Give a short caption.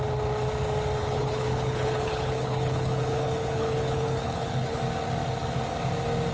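Four-thread industrial overlock (pico) machine sewing a cutwork pico stitch along a fabric edge.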